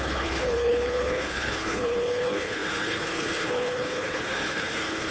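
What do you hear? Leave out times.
Yamaha YZF-R1's crossplane inline-four heard onboard under full throttle, rising in pitch and dropping sharply at three quick upshifts.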